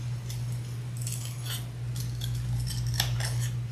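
Small snips cutting a resin craft eye out of its sheet: a string of faint, irregular snips.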